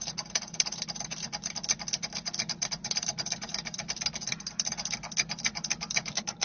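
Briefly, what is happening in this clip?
A low hum with a few scattered clicks.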